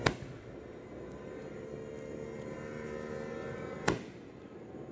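Two sharp bangs of aerial firework shells bursting, the first just after the start and the second about four seconds later, each trailing off briefly. A steady drone with held tones runs underneath.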